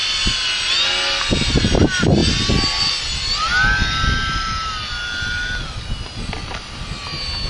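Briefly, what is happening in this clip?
Electric motors and propellers of RC foam profile aerobatic planes whining in slow, hovering flight, the pitch rising and falling as the throttle is worked.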